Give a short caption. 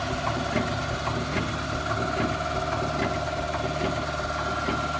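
A 6-inch scale Burrell Gold Medal tractor's steam engine running steadily on compressed air instead of steam: a constant fast mechanical clatter and ticking from the motion. A steady high whine sounds alongside it.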